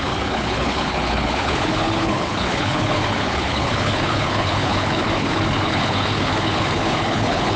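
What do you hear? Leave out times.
Freightliner F112 cement mixer truck's diesel engine running steadily under light throttle as the truck creeps forward, with a faint slowly rising whine.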